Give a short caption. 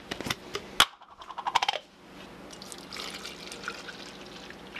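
A run of quick clicks and knocks as a plastic shaker bottle is handled and set on a stone counter.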